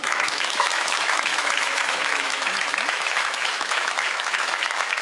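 Audience applauding, breaking out suddenly just as the last piano notes fade and continuing steadily.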